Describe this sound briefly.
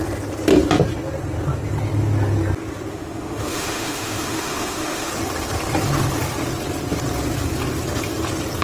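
Meat and masala being stirred with a wooden spoon in a nonstick wok, with a few sharp knocks of the spoon against the pan.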